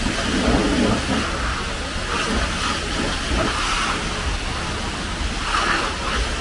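Car-wash hose wands spraying water onto cars: a steady hiss that swells now and then, over a low rumble.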